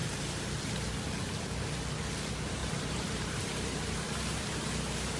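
Steady rushing and splashing of floodwater churned up by a vehicle moving through a flooded street, with a steady low engine hum underneath.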